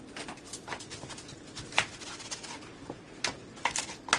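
Kitchen knife slicing through a zucchini and knocking on a cutting board: a few sharp, irregular knocks, the clearest about two seconds in and again near the end.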